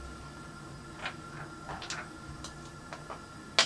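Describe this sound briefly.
Light clicks and taps of a small rhinestone-covered lip gloss case being set down on a mirrored glass tray.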